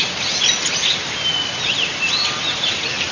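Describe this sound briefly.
Small birds chirping, with short high calls scattered throughout over a steady background hiss.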